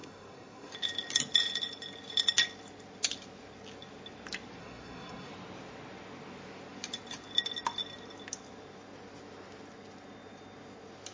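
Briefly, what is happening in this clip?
Clinks against a glass bowl of ice water.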